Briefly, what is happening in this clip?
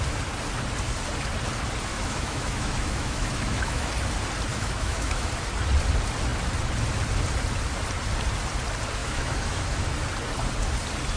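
Steady outdoor noise: a dense, even hiss over a low rumble that continues without a break.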